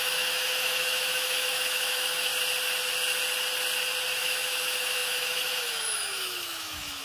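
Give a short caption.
Handheld side grinder running at speed while a piston ring's end is held against its disc to file the ring gap: a steady motor whine under a harsh scraping hiss.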